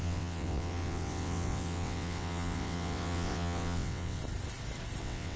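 Motorcycle engine running at low revs, its pitch rising and falling as the bike is ridden slowly; the engine note eases off about three and a half seconds in.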